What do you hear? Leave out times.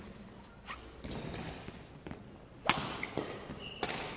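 Badminton rally.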